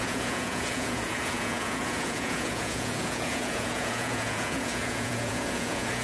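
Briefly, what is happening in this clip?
Automatic pancake counting and pouch-packing machinery running: a steady mechanical hum.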